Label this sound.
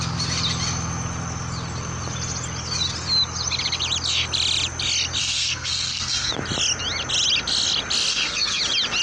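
finch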